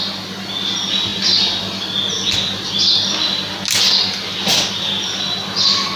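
Sharp plastic clicks as a smartphone's back cover and battery are handled and prised out, three in all, the last two loudest. Underneath, a steady low hum and a short high chirp that repeats about every second and a half.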